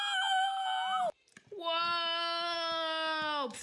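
A person's voice making two long drawn-out vocal cries for a toy train character. The first is higher; the second, about two seconds in, is lower and held longer before dropping in pitch at its end.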